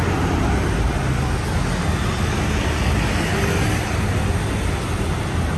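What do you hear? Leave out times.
Road traffic on a city street.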